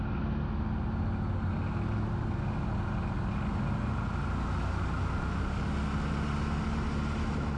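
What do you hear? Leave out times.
ATV engine running under way along a dirt trail, its pitch rising and falling repeatedly as the throttle is worked.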